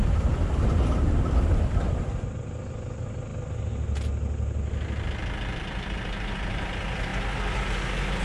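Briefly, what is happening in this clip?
Safari jeep engine running with road rumble, heard from the open-sided back of the jeep.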